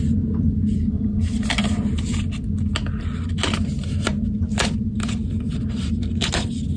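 Small paperboard box being handled and opened by hand: faint rustling of card with several sharp clicks and ticks of the flap and fingers, the loudest about four and a half and six and a half seconds in.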